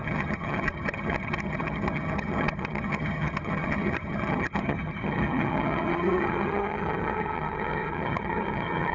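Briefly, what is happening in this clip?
Traxxas Slash radio-controlled truck driving fast, heard from a camera mounted on the truck.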